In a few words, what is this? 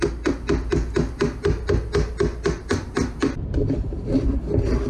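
mallet and chisel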